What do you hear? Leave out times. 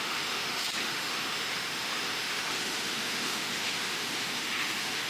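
Steady outdoor hiss of background ambience.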